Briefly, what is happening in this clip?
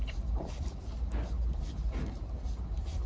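Knitting needles and cotton yarn being worked through stitches: faint, scattered light clicks and rustles.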